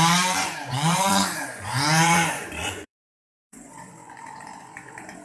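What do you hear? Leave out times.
Small two-stroke chainsaw (Stihl 020T) revved up and down in short repeated blips while cutting through the mango trunk, ticking over at lower revs in between.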